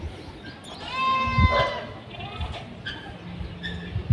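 Goat bleating: one long call about a second in, then a few shorter, fainter calls.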